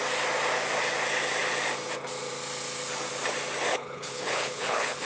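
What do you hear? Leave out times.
Paasche double-action airbrush hissing as it sprays a light weathering coat.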